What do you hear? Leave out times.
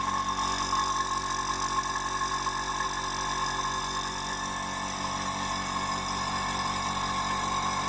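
Sparmax TC-610H single-piston airbrush compressor running steadily: an even motor hum with a steady high whine, the pump filling its 2.5-litre air tank.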